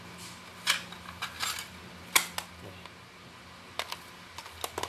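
Plastic audio cassettes and cases clicking and clacking as they are handled: a scatter of sharp clicks, the loudest about one second and two and a half seconds in.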